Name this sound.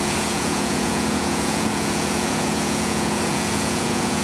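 engine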